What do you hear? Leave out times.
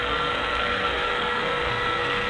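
T-Rex 600 radio-controlled helicopter's motor and rotor drive, heard close up from a camera mounted on the helicopter: a loud steady whine that wavers slightly in pitch over a constant rushing noise.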